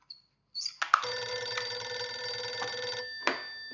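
Old rotary desk telephone's bell ringing: one ring about two seconds long that then fades, followed by a clack as the receiver is picked up.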